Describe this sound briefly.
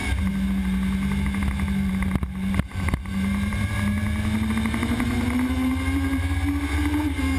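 Sport motorcycle engine at high revs heard from on board, its note climbing with the throttle and dropping sharply a few times at gearchanges and off-throttle moments. Heavy wind rush and rumble sit underneath, made worse by a poorly fitted camera mount.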